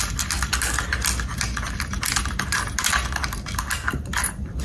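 Light, irregular clicks and taps of fingers handling a small plastic housing while the mounting nut of a panel-mount push button is unscrewed by hand.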